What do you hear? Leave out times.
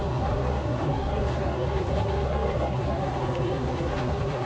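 Cab noise of a semi truck cruising on the highway: a steady diesel engine drone under road and wind noise, with a steady tone running over it.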